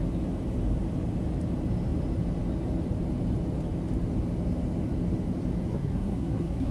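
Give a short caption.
Airliner cabin noise from a Boeing 737 on descent, heard at a window seat: a steady low rumble of jet engines and airflow with a constant low hum.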